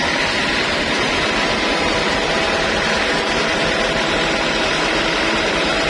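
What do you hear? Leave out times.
Band sawmill running steadily, its blade in a teak slab.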